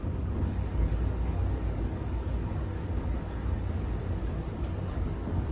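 Steady low rumble and running noise inside a Bombardier Innovia APM 300 automated people mover as it travels on rubber tyres along its concrete guideway.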